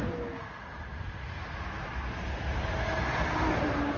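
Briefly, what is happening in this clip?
Road traffic passing close by.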